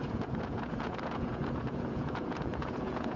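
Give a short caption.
Jet boat running at speed, its engine a steady drone under the rush of water along the hull and wind buffeting the microphone.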